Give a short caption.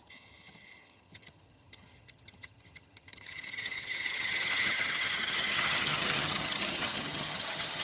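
Vintage Märklin H0 model trains running on metal M-track: a steady rattling clatter of wheels on the rails with a faint steady tone.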